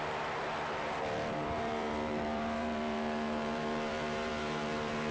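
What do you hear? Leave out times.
Spinning twin rotors of the Ingenuity Mars helicopter: a steady whirring hum over a rushing noise.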